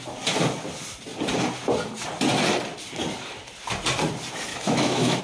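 Hoes scraping and chopping through a heap of damp sand-and-cement mortar on a concrete floor, in irregular strokes while the plaster mix is turned by hand.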